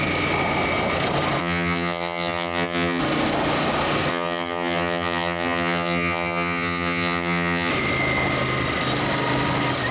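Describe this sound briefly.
Royal Enfield Interceptor 650's parallel-twin engine running while riding on the road, with a steady rush of wind and road noise.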